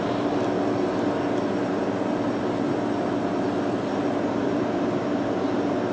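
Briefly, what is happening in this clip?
Steady background hum of room noise, holding a few constant low tones, with nothing else standing out.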